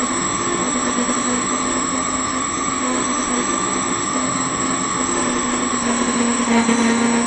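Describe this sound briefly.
Quadcopter's electric motors and propellers running steadily in a hover, heard from the onboard camera. A constant high-pitched whine sits over the motor hum, whose pitch wavers a little as the flight controller makes small throttle corrections.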